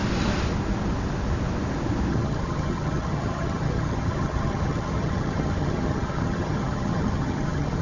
Sedanstraße, Regensburg, Deutschland - Mitternacht in Regensburg
Mitternachtsgeläut der St. Cäcilia Kirche im Ostenviertel in Regensburg.
Oberpfalz, Bayern, Deutschland, 28 December